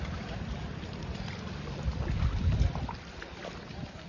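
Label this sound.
wind noise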